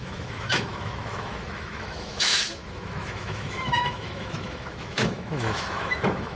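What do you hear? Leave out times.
Heavy truck's diesel engine running low and steady as the long semi-trailer crawls over rough ground.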